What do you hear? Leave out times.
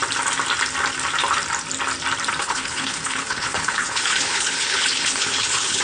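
Spring rolls deep-frying in a small pan of oil.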